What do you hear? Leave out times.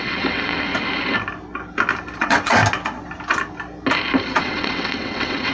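Steady hiss of a 78 rpm shellac record's surface noise through an Arvin portable record player's speaker.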